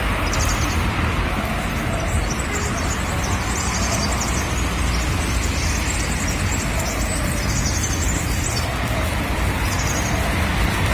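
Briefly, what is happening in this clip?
Outdoor ambience: small birds chirping again and again over a steady low rumble.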